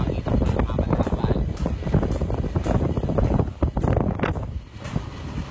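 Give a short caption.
Wind rumbling on a handheld phone microphone along with handling noise.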